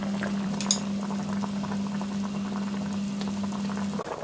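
Water boiling hard in a stainless steel pot with whole black chickens in it, being blanched to draw out impurities: steady bubbling with many small pops. A low steady hum runs under it and cuts off about four seconds in, and there is one sharp click about a second in.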